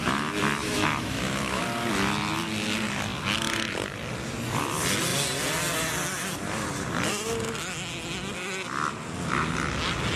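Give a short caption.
Dirt bike engines revving up and down as riders accelerate, shift and back off around a motocross track.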